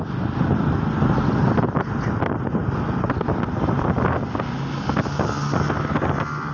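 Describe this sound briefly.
Motorcycle engine running while riding in traffic, with wind rushing over the microphone and passing road traffic.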